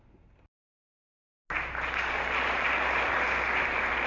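Audience applauding, steady and loud. It cuts in abruptly about one and a half seconds in, after a second of dead silence.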